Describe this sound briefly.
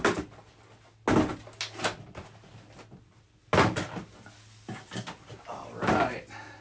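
Cardboard packaging and an RC buggy being handled on a tabletop: several sharp knocks and thumps with brief rattles.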